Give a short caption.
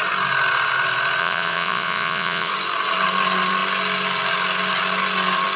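Homemade mini jigsaw, driven by a salvaged 12 V DC motor, running steadily while its thin blade saws through PVC plate.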